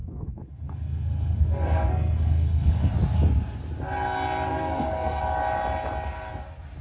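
Diesel locomotive air horn sounding two long blasts, each a chord of several notes, the first about one and a half seconds in and the second about three and a half seconds in, over a low rumble.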